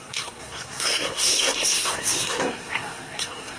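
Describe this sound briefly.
A bare hand kneading and mixing rice with broth on a banana leaf: wet squishing and sticky clicks, in several bursts.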